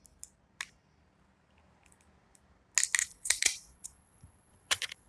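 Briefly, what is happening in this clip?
Seafood shells being cracked and peeled apart by hand, giving short crackling bursts.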